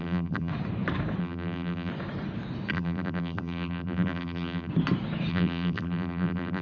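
Plastic spoon stirring damp powdered fishing bait in a stainless steel bowl: soft scraping with irregular sharp clicks as the spoon knocks the bowl, about six times.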